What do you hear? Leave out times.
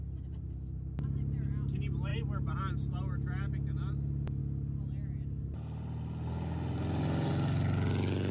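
A 1971 VW Beetle's air-cooled flat-four engine running while driving, heard from inside the cabin. Its note steps up and down in pitch a few times.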